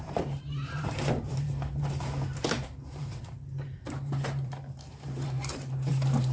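Scattered knocks and clicks of objects being handled and set in place, over a steady low hum.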